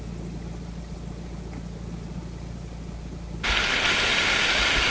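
A steady low hum for about three and a half seconds, then an abrupt switch to the even rushing noise of a fast-flowing river.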